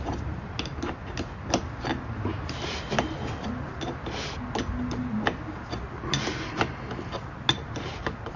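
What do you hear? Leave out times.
Irregular light metallic clicks and clinks of a small hand wrench turning and seating the nuts that hold a Weber 34 ICT carburetor to its intake manifold.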